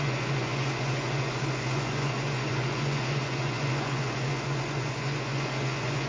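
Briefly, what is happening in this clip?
Steady mechanical hum and whir.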